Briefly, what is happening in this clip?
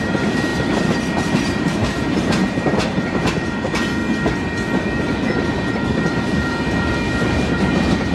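Union Pacific freight train passing close by, its wheels rumbling and clattering over the rail joints.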